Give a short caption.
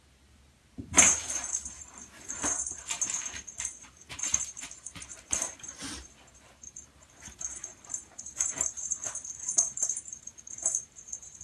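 A kitten playing with a toy on a carpeted floor.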